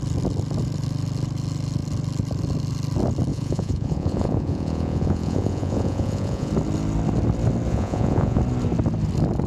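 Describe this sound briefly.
Motorbike engine running while riding.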